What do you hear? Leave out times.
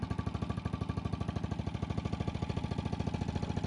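Small 3.5 hp outboard motor running steadily.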